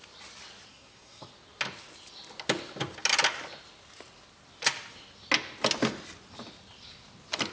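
Ratchet wrench and socket working on bolts in a car's engine bay: irregular metallic clicks and clunks, several ringing briefly, as the bolts are drawn tight and the tool is shifted and set down.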